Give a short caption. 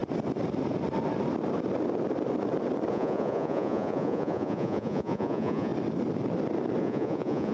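Engine and road noise inside the cabin of a 2012 Volkswagen Beetle driven hard through an autocross course.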